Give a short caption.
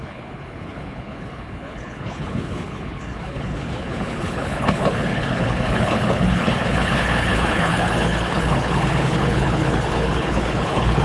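Diesel train running past.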